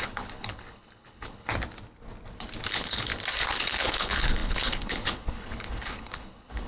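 Foil trading-card pack wrapper being torn open and crinkled by hand. It is loudest for about two seconds from roughly two and a half seconds in, with lighter crinkles before and after.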